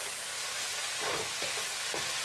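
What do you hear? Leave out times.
Salmon, red peppers and onions sizzling in a frying pan, with a steady hiss. A wooden spatula scrapes and taps against the pan several times as the hash is stirred.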